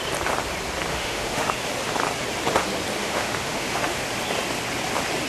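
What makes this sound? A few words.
footsteps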